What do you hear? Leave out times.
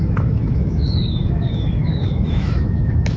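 Birds chirping.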